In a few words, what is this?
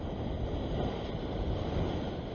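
wind and surf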